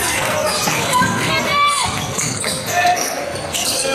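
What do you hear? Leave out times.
Live basketball play on a hardwood gym floor: the ball bouncing, sneakers squeaking in short rising and falling chirps, and players and spectators calling out, all echoing in the large gym.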